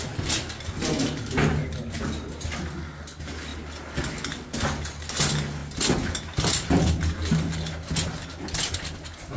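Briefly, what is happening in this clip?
Footsteps crunching and scuffing on the rocky floor of a mine tunnel, with irregular clicks and knocks from gear over a steady low hum.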